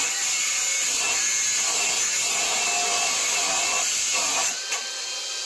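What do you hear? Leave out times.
Ingco angle grinder with a cutting disc cutting through steel, throwing sparks.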